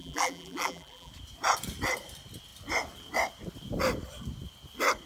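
A dog barking repeatedly, short barks coming mostly in quick pairs, about one pair every second or so.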